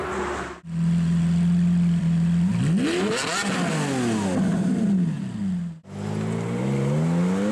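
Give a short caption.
Supercar engines revved hard in a run of short clips, the pitch climbing and falling over and over, with four abrupt cuts between clips; among them a Lamborghini Aventador's V12 blipped and revved.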